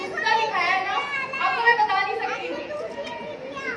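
Speech: women's voices talking, with chatter around them.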